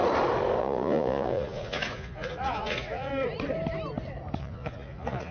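Skateboard wheels rolling on the concrete bowl for about two seconds, then a few sharp clacks of the board. Voices calling out follow.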